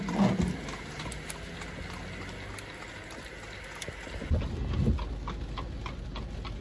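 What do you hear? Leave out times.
Hooves of a horse pulling a buggy clip-clopping on wet pavement over steady rain and road hiss.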